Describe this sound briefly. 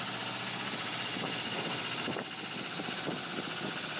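Heavy diesel engine running steadily.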